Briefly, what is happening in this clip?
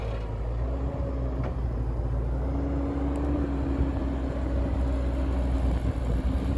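Heavy diesel machinery working.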